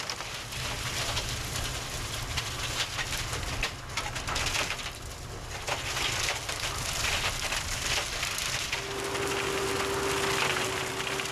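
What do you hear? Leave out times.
Tractor-mounted brush mulcher shredding shrubs and branches: continuous crackling and splintering of wood over the steady hum of the tractor's engine.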